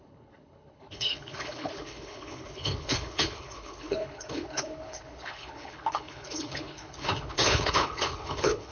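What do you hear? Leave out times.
Tap water running into a kitchen sink while dishes are washed by hand, with frequent clinks and clatter of dishes against each other and the sink.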